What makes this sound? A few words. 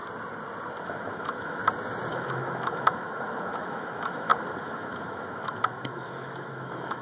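handling noise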